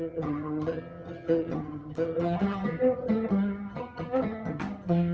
neoscenes: ethernet orchestra performance ambiance
Marrickville New South Wales, Australia